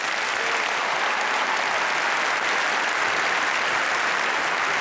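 A large theatre audience applauding, a dense and steady sound of many hands clapping.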